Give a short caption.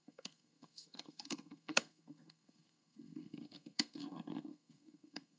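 Metal loom hook clicking against clear plastic loom pins and rubber bands as they are hooked and pulled over: a scatter of small sharp clicks.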